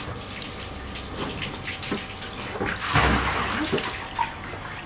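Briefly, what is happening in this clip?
Water splashing and sloshing in a small inflatable paddling pool as a toddler moves about in it.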